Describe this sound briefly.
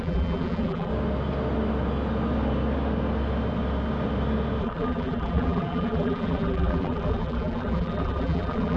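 Diesel engine of a compact construction machine (excavator or skid-steer loader) running steadily under work, with a low, even drone.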